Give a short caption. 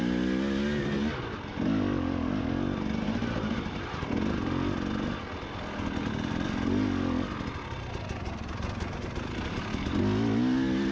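Enduro dirt bike engine revving up and down over and over.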